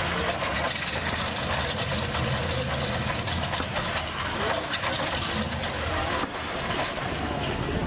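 Pratt & Whitney R-1830 Twin Wasp radial engine from a B-24 Liberator, running steadily on a test stand with its propeller turning.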